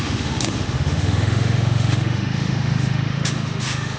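Snowmobile engine running close by, a low drone that grows louder about a second in and eases off toward the end, with a few light clicks over it.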